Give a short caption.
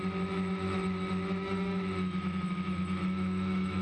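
DJI Phantom quadcopter's electric motors and propellers buzzing steadily, heard close up from the GoPro mounted on the drone.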